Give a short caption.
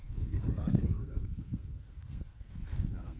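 Indistinct voices mixed with horse sounds, over a low rumble of wind and handling on the microphone.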